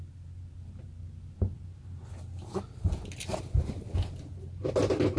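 A faint steady low hum, a single thump about one and a half seconds in, then a run of small knocks, clicks and rustles that get louder toward the end: a person moving about inside a travel trailer.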